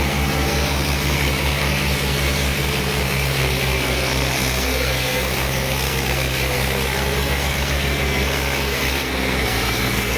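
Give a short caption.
Diesel engines of an Eicher 557 and a Swaraj 855 tractor running hard under load as the coupled tractors pull against each other in a tug-of-war.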